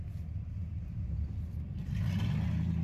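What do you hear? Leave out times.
Low engine rumble and road noise heard from inside a moving vehicle's cabin.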